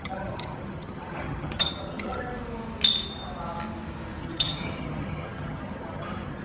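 Small metal clinks from a Magnehelic pressure gauge and its mounting screws being handled: three sharp, ringing clinks, the loudest about three seconds in.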